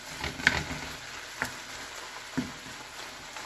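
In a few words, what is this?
frying pan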